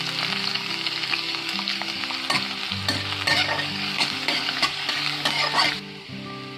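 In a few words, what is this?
frying food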